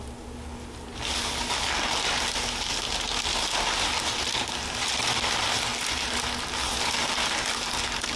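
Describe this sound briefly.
Paper headrest cover on a chiropractic table crinkling and rustling under the patient's head as his neck is massaged and moved.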